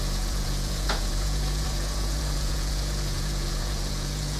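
Steady sizzling of vegetables in a hot pan, with one faint click about a second in.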